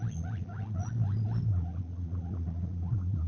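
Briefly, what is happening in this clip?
Guinea pigs squeaking as they come to food.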